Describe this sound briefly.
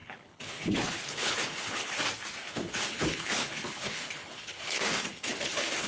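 Plastic courier mailer and the dress's clear plastic wrapping crinkling and rustling as they are handled, in irregular bursts.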